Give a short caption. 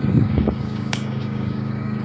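Steady low engine hum.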